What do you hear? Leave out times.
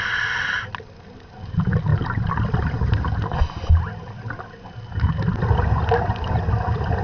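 Scuba diver's regulator breathing heard underwater: exhaled bubbles gurgling and rumbling through most of it.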